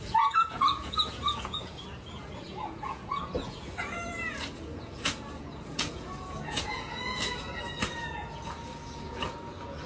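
Rooster clucking, then crowing: one long drawn-out crow that holds a steady note and rises at the end. A few sharp knocks are heard along with it.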